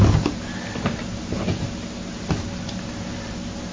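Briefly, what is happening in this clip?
Light knocks and taps of objects being handled on a desk.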